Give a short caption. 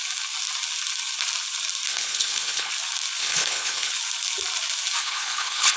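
Sake and mirin boiling hard in a frying pan, cooking off the alcohol.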